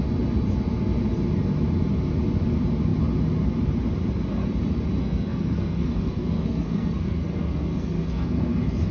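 Airliner cabin noise on the ground: a steady low rumble of the jet engines idling, heard from inside the cabin, with a faint steady high whine above it.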